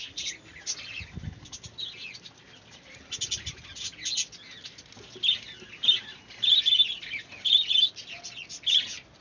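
High, short chirps of small birds in quick bursts, coming thicker and louder in the second half.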